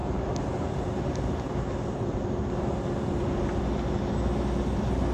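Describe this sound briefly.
Steady drone of a semi truck's diesel engine and its tyres on the road, heard from inside the cab while cruising on the interstate.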